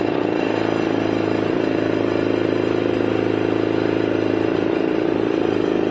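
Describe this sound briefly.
An engine running steadily at one speed, with water gushing from a pipe and splashing onto rock.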